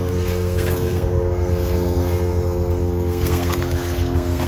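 A steady motor hum, an engine running at constant speed with no change in pitch.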